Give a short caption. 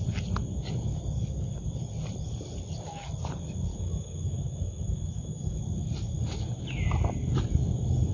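Forest ambience: a steady high insect drone over a low rumble, with scattered faint clicks.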